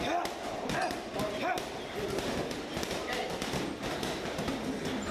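Boxing-gym training: gloved punches hitting heavy bags, many sharp thuds at irregular intervals, with voices talking in the background.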